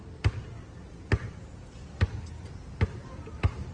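A series of sharp, heavy thuds, five of them a little under a second apart, over a steady low background.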